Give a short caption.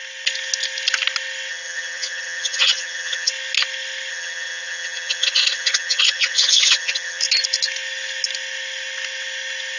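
Sped-up handling sounds of vinyl graphics being fitted to a plastic RC truck body.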